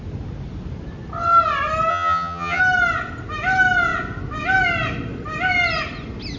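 Rose-ringed parakeet calling: a run of five loud, drawn-out calls about a second apart, each rising then falling in pitch, starting about one and a half seconds in and followed by a short high note.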